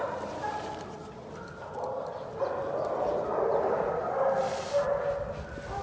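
A dog whining in a series of drawn-out high cries.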